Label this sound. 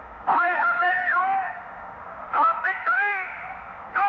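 man's voice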